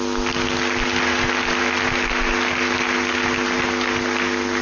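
Steady electrical mains hum in the sound system, with a faint hissing noise over it from about half a second in until near the end.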